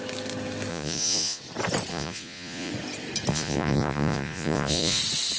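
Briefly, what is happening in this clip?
Handheld angle grinder running as it cuts steel rod.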